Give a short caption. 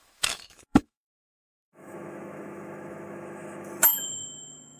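A few sharp clicks and knocks.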